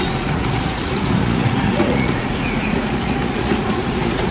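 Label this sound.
model train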